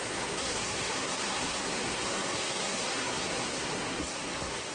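Loud, steady rush of a waterfall tumbling through a narrow rock gorge, with a few dull low thumps.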